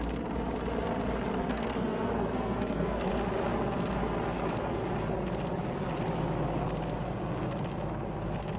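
Large Sikorsky CH-53-type heavy-lift helicopter flying overhead: a steady, deep rotor beat under the whine of its turbines, easing off slightly near the end as it moves away.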